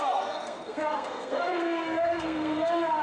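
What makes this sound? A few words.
crowd voices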